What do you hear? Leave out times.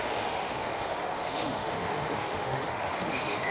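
Fast river water rushing steadily.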